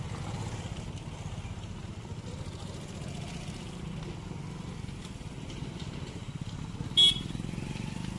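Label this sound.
crossing alarm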